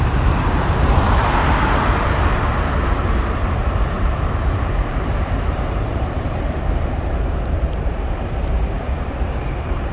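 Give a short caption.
Twin jet engines of a Southwest Boeing 737 at takeoff power: a deep, steady rumble, loudest as the takeoff roll begins. It fades slowly as the jet rolls away and climbs out.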